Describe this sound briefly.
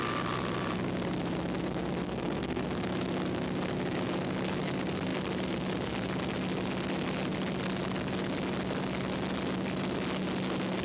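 Vintage open-cockpit biplane's engine and propeller running in flight, with heavy wind rush over the open cockpit: a loud, steady drone.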